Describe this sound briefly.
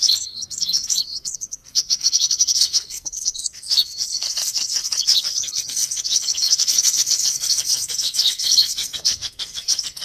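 Sunbird lure recording: dense, rapid high-pitched chirps and trills, nearly continuous.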